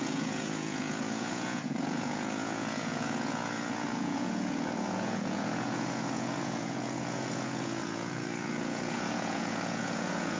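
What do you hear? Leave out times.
Honda ATC three-wheeler engine running continuously, its pitch rising and falling with the throttle.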